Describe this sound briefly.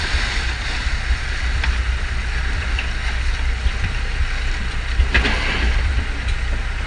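A boat's engine running steadily as the boat moves through choppy water, with wind and water hiss over a low hum.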